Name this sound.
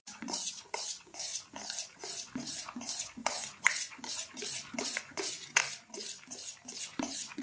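spoon mixing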